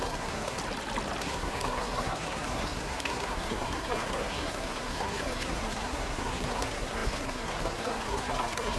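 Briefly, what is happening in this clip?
Waterfall: water rushing and splashing steadily.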